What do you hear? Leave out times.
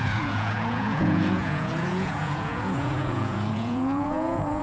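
Drift car's engine revving hard, its pitch climbing and falling again and again as the car slides, with the tyres squealing and skidding on tarmac. Heard from a camera clamped to the car's boot lid.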